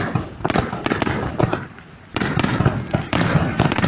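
Aerial fireworks shells bursting in a rapid starmine barrage: a quick string of sharp bangs, a short lull about two seconds in, then another fast volley.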